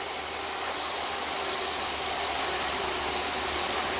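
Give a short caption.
Two BB 67400 diesel locomotives with Pielstick engines, hauling Corail coaches, approaching and passing close at speed.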